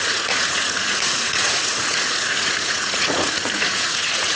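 Sausages, onion and bell peppers sizzling in sauce in a frying pan over high heat while being stirred with a wooden and a silicone spatula. The spatulas tap against the pan a few times.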